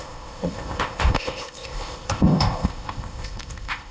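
Scattered light clicks and knocks of tableware, a metal spoon against ceramic bowls, with a dull thump a little over a second in.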